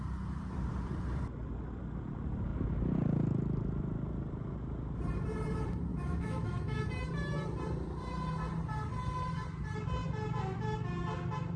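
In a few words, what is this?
bus horn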